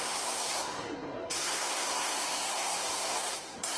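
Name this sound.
spray gun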